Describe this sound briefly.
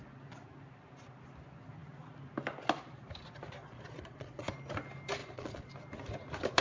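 Hands unpacking a camera box: cardboard box parts and plastic wrapping rustling and crinkling.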